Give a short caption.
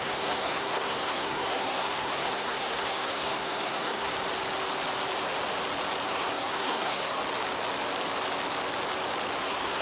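Steady loud rush of airflow with a faint steady hum from the electric pusher motor and propeller, heard on board an FX-79 flying wing in cruise flight.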